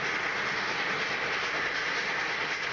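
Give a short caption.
Oil-fired 141R class 2-8-2 steam locomotive working hard upgrade with its train: a steady exhaust with the rumble and clatter of the wheels on the rails.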